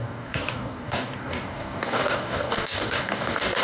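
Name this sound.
plastic packaging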